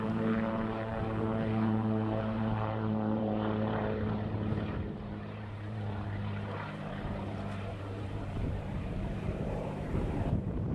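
A floatplane's propeller engine drones loudly as the plane flies low past, its pitch dropping as it goes by about three and a half to four and a half seconds in. The engine tone then fades into a rushing, wind-like noise near the end.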